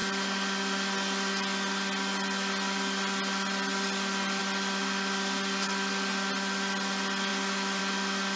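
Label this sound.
motor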